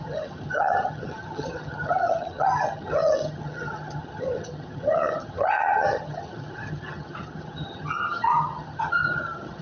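Dogs barking and yipping in short, high calls that come in small clusters, the loudest pair about six seconds in.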